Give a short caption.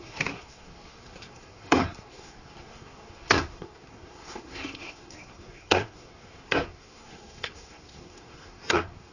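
A heavy knife chopping pieces of goonch catfish on a wooden log block.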